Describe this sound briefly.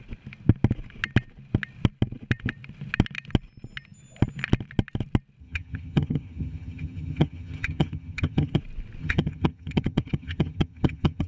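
Mountain bike rattling over a rough dirt trail at speed: a dense, irregular run of knocks and clatter from the frame and chain jolting over bumps, over tyre and wind noise.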